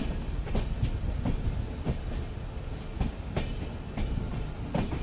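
Passenger train wheels clattering over rail joints while the train is moving. Sharp clacks come at irregular spacing, about one or two a second, over a steady low rumble.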